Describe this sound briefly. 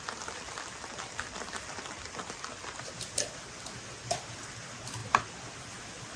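Steady rain falling, with a handful of sharp knocks and clicks scattered through it.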